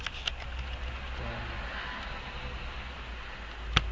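A few sharp computer keyboard and mouse clicks while text is cleared from a box, over a steady low electrical hum, with one louder click near the end.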